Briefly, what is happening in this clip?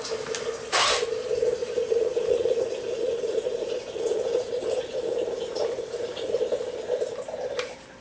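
Electric hand mixer beating cookie dough in a bowl, its motor whining.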